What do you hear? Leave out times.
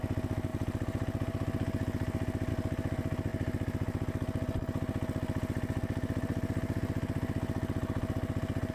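Tractor engine running at a steady speed.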